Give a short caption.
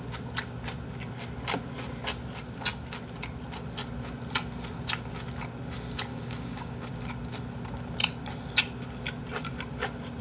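Close-miked chewing of a mouthful of boiled pork and cabbage, with many short wet mouth clicks and smacks.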